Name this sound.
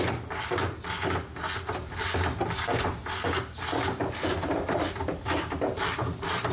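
ratchet wrench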